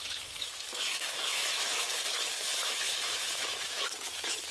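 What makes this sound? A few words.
frying gravy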